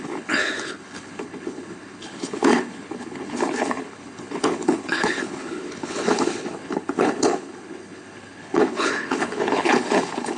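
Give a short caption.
Fingers picking and tearing at a My Little Pony advent calendar's perforated cardboard door: irregular scrapes, small tears and knocks against the card.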